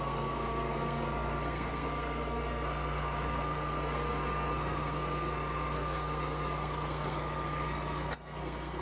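Generac standby generator engine running steadily on propane just after starting. About eight seconds in, a single sharp clack as the automatic transfer switch's plunger snaps over to generator power.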